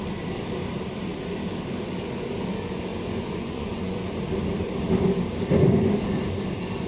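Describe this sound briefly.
Queensland Rail SMU 260 suburban electric multiple unit running along the line, heard from inside the passenger car: a steady rumble and hum of the moving train.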